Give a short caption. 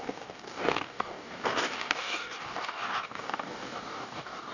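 Footsteps crunching through deep snow, irregular and uneven, with some rustle of clothing and handling of the handheld camera.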